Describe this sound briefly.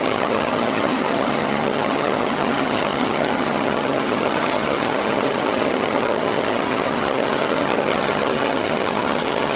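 Vertical ring-die biomass pellet mill and its inclined conveyor running steadily, producing pellets. The machine noise is loud and unbroken, with a steady hum in it.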